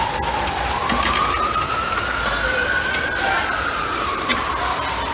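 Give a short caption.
Emergency vehicle siren wailing.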